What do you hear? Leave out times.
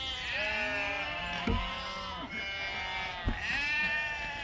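Sheep bleating, many calls overlapping one another.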